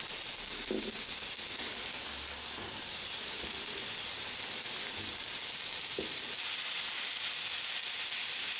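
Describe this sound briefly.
Oil-treated deodeok roots sizzling in a dry nonstick frying pan over low heat, with a few light taps of chopsticks and pieces being laid on the pan.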